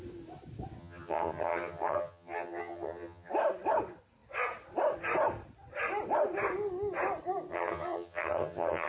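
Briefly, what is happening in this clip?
A dog barking over and over in short calls.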